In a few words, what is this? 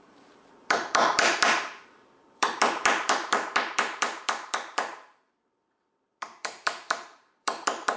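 mallet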